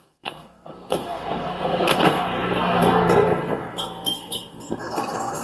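A billhook blade chopping through a green plant stalk: two sharp strikes in quick succession about two seconds in, over a faint steady hiss of outdoor background noise.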